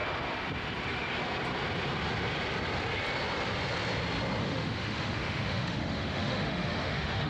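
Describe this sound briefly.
Boeing 767-300's twin turbofan engines at takeoff thrust during the takeoff roll.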